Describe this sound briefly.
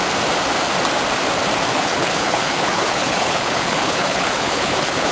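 Mountain waterfall: falling water rushing in a dense, even stream of noise.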